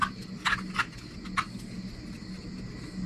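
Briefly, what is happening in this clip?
Knife taking small cuts in a cherry spoon blank.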